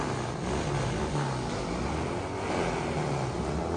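A car engine running, its pitch wavering slightly up and down.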